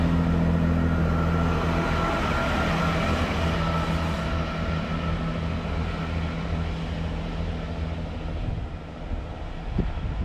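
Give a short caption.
GWR Class 166 diesel multiple unit departing, its diesel engines working hard as it passes close and pulls away, with running noise from the wheels on the rails.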